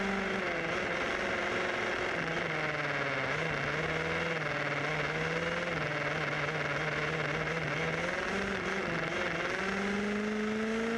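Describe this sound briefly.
HPI Baja 5B SS RC buggy's small two-stroke petrol engine running under throttle, with wind and road noise.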